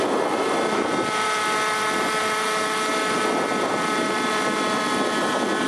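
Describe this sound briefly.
Radio-controlled scale model helicopter flying: a steady high motor whine over the chop of the rotor blades. It grows louder as the model passes close, fades as it moves away.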